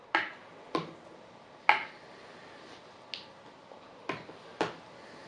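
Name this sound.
spoon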